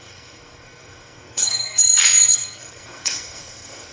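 Steel spike nail dropped from six feet hitting a hard floor: a sharp ringing metallic clink about one and a half seconds in, a louder second strike as it bounces and clatters for under a second, then one last short clink.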